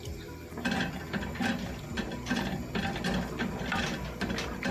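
Spoon stirring rice and octopus in liquid in a metal pot, scraping and knocking against the pan in a quick, irregular rattle from about half a second in.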